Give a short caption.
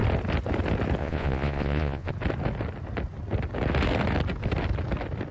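Wind rushing and buffeting over the microphone of a motorcycle moving at road speed, gusty and unbroken, with the bike's engine running underneath.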